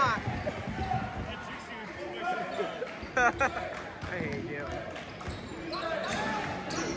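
A basketball dribbled on a hardwood gym floor during play, bouncing repeatedly, with spectators' voices around it.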